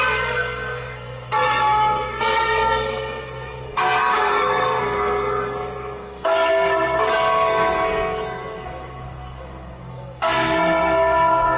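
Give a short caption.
Five Ambrosian church bells, tuned E3, F#3, G#3, A3 and B3, struck one after another, about fifteen strikes in all.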